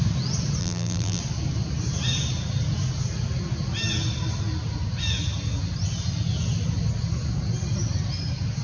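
Several short, high-pitched animal calls, the clearest three coming about 2, 3.7 and 5 seconds in, over a steady low rumble.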